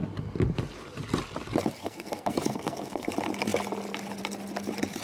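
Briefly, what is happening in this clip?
Metal spoon stirring a runny baking-soda and lemon-juice paste in a plastic tub, clicking and scraping rapidly against the sides.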